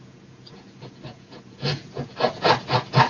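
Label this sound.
metal scratching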